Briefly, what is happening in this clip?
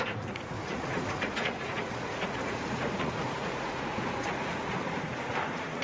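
Diesel engine of a 1998 Mack RD688S triaxle dump truck running steadily as the truck is moved.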